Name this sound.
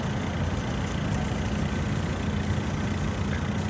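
engine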